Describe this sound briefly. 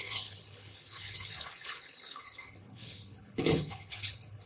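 Raw rice poured into a pressure cooker of watery masala gravy, splashing, with a few sharp knocks of the bowl and ladle against the aluminium cooker over a low steady hum.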